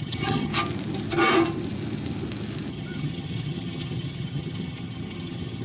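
Scrambled eggs and a bagel sizzling on a Lodge cast iron griddle, a steady hiss. A few short, sharper sounds come in the first second and a half, the loudest about one and a half seconds in.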